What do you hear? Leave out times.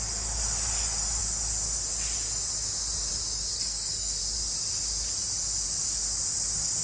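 Steady, high-pitched drone of a forest insect chorus that runs on without a break.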